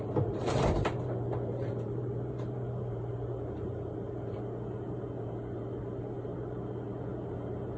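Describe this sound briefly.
Kitchen handling sounds: a few sharp knocks and clatters.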